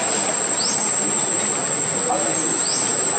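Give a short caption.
Steady high-pitched insect drone.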